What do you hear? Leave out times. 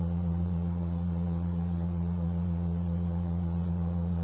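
Airboat's engine and air propeller running at a steady cruising speed, a loud continuous drone.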